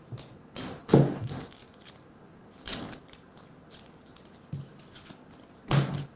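Trading cards and foil card packs being handled on a table: a few short rustles and slides, the loudest about half a second in, others about two and a half and five and a half seconds in, with small clicks between.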